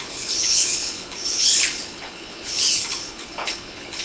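Joint motors of a TETRIX-kit robotic arm whirring in several short, high-pitched bursts as the arm swings up to an upright position.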